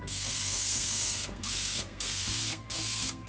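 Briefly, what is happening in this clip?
Gravity-feed compressed-air spray gun spraying paint in many short hissing bursts as the trigger is pulled and released, with a few longer passes. A low steady hum runs beneath.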